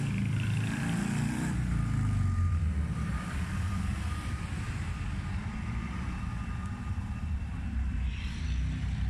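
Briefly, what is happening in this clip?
A procession of vintage cars, Fiat 500s among them, driving slowly past one after another with their engines running.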